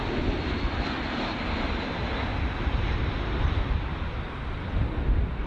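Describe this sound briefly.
Jet airliner's engines heard on landing approach, a steady noise with a thin whine that slowly falls in pitch late on, over gusty wind rumble on the microphone.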